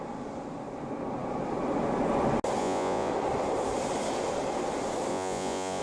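Subway train pulling in alongside the platform, a steady rumble of wheels and motors that grows over the first two seconds. The sound cuts out for an instant about two and a half seconds in.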